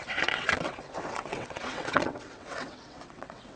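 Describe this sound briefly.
Paper rustling as the pages of a printed user's manual are leafed through and a folded instruction sheet is opened and refolded, in several spells of crinkling with sharp ticks.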